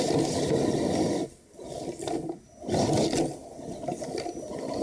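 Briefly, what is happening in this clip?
Axial SCX10 1/10-scale RC crawler's electric motor and geared drivetrain whirring in stop-and-go bursts as it climbs, cutting out briefly several times between throttle pulls.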